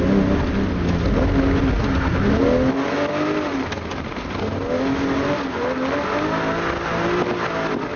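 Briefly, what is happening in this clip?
BMW M5 engine heard from inside the cabin, the revs climbing and dropping again and again as the driver works the throttle through drifts.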